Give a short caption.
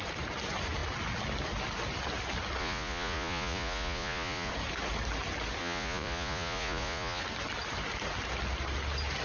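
Steady rain falling: an even hiss with many scattered sharp drop hits.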